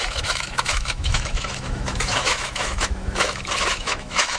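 Aluminium foil crinkling and crackling as it is pressed and creased around the rim of a cast-iron Dutch oven, a steady run of small crisp crackles.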